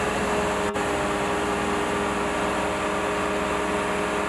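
Engine of a truck-mounted mobile crane running steadily, a level hum with several held tones over machine noise.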